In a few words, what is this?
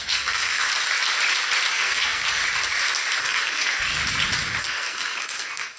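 applause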